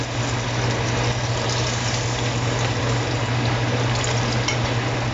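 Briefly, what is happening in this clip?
Breaded chicken pieces deep-frying in a pan of hot oil: a steady sizzle and bubbling.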